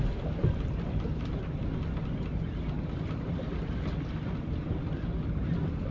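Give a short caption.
Boat motor running steadily with a low hum, with wind buffeting the microphone.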